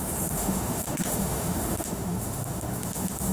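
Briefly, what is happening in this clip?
Wood fire crackling, with irregular sharp pops and snaps over a steady low background.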